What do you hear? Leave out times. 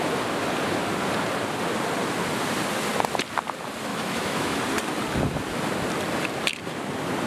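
Fast mountain creek rushing over rapids: a steady, loud rush of whitewater. A few sharp clicks of stones underfoot on the gravel bank.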